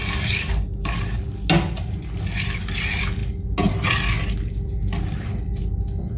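Metal tongs tossing spaghetti in a stainless steel skillet: wet, slippery stirring sounds of pasta in a loose sauce, with sharp clinks of the tongs against the pan about one and a half and three and a half seconds in.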